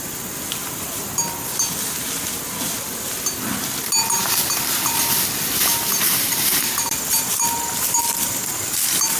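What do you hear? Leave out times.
A livestock bell on a grazing water buffalo's neck clinking irregularly, each clink ringing briefly at the same few pitches.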